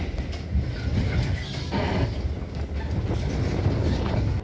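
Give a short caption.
New York City subway train running on the rails: a steady rumble with the clickety-clack of wheels over rail joints.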